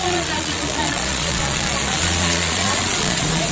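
Gas stove burner running under a can, a steady hiss and roar that cuts in abruptly just after the start, over a low rumble and faint voices.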